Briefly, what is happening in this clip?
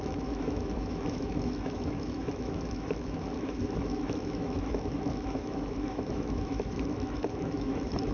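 Steady wind rush and road rumble on a road bicycle's camera microphone, riding on asphalt at about 22 mph. A faint steady hum runs through it.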